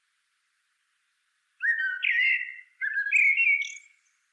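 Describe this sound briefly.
Northern mockingbird singing.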